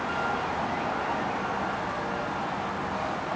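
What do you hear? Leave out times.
Steady road traffic noise of passing vehicles.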